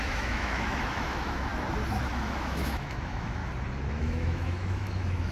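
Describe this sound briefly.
Steady rumble of road traffic.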